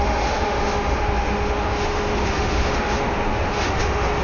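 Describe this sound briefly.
Seibu 2000 series electric train running, heard from inside the car above the line breaker: a steady rolling rumble with several steady whining tones over it.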